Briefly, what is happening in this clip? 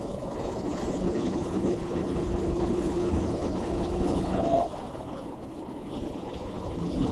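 Go-kart engine under throttle.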